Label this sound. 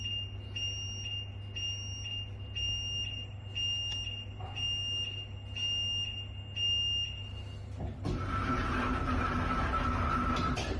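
elevator door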